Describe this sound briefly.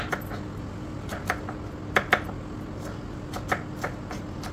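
Kitchen knife chopping shallots on a plastic cutting board: irregular sharp taps, sometimes in quick clusters of two or three, over a steady faint hum.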